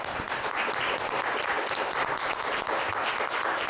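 A congregation applauding, many hands clapping together in a steady patter.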